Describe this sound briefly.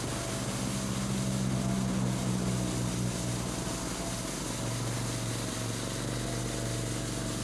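Avant compact loader running steadily while its front-mounted rotary brush sweeper spins against the asphalt. An engine drone is heard under a dense, scratchy brushing noise.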